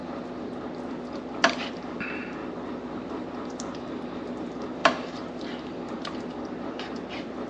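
Plastic serving spoon ladling fish and sauce onto a plate, knocking sharply against the dishes twice, over a steady low hiss and hum.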